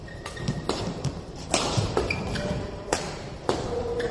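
Badminton rally: rackets smacking the shuttlecock in a fast exchange, a string of sharp cracks at uneven intervals, with brief squeaks of players' shoes on the court mat between hits.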